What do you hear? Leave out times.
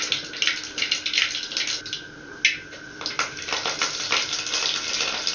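Vaghar (tempering) in a steel pot: mustard seeds popping and spluttering in hot oil, with cumin and garlic sizzling.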